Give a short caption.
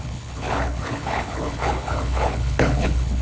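A metal spatula scraping and tapping irregularly against a wok as coconut curds are stirred in bubbling oil, with a light sizzle underneath.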